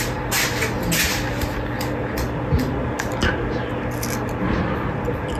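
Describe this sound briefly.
42-inch Menards ceiling fan running with a faint low motor hum and scattered light clicks.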